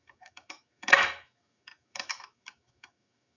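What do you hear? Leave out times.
Irregular clicks and taps of a plastic model train truck being taken apart by hand with a small screwdriver, its small parts and screws knocking on a hard desktop.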